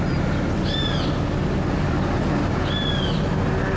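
A bird calls three times, about one call every two seconds: a clear, short, arched note each time, over steady outdoor background noise.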